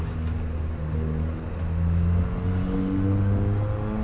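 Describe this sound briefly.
Mini Cooper S R53's supercharged 1.6-litre four-cylinder engine, heard from inside the cabin while driving.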